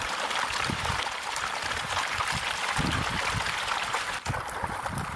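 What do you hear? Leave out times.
A dense crowd of catfish thrashing in shallow water, crowding in to feed: continuous splashing and churning, with occasional low rumbles.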